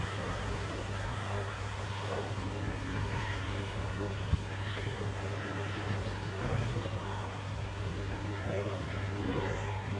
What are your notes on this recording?
Sunday, voices in the backyard, wind.